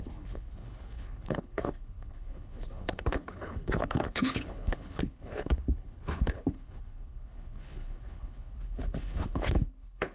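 Irregular sharp knocks and clinks of objects being handled, over a steady low hum. There is a denser cluster about four seconds in and a loud knock about nine and a half seconds in.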